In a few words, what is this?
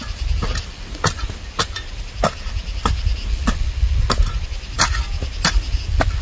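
tool strikes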